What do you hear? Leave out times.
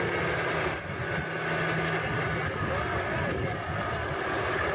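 Waterfall water rushing steadily.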